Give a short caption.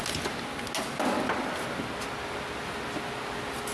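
Keys jangling and a car door being handled: a scatter of clinks and knocks.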